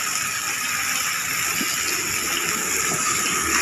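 Meat skewers sizzling on a charcoal grill as they are basted with sauce: a steady, even hiss.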